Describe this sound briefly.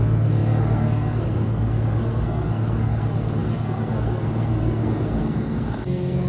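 Single-engine light propeller plane droning steadily as it flies overhead.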